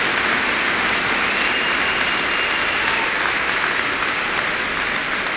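Large audience applauding steadily, the clapping tapering off toward the end.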